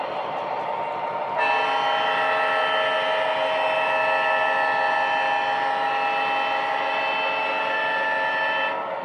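Sound-system diesel air horn of an MTH Proto-Sound 3.0 O-gauge F7 model train, one long blast of about seven seconds sounding a chord of several tones, starting about one and a half seconds in and cutting off sharply. Under it the train's steady running noise of wheels on the track and simulated diesel engine.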